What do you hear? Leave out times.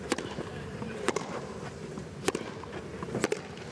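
Tennis rally.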